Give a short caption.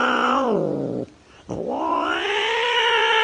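Cat yowling.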